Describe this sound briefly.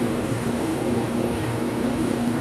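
Oxy-fuel cutting torch hissing steadily as its jet cuts through steel.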